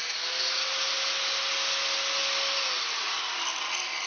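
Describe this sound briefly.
Angle grinder grinding down a MIG weld on a steel wheelbarrow rim, cleaning up the flux-core weld joint. Its motor pitch sags and recovers as it is pressed into the work.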